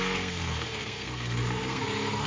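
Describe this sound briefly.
Kiekhaefer Mercury Merc 60 6 hp twin-cylinder two-stroke outboard running with its lower unit in a test bucket of water.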